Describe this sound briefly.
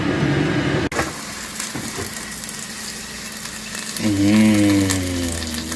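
Hot, freshly air-fried frankfurters sizzling in the open air fryer basket.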